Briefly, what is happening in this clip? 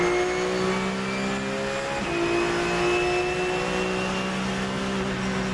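Porsche Cup race car's flat-six engine at full throttle, heard from inside the cockpit, pulling up through the gears.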